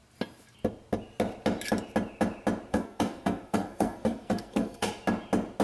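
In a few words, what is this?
tapping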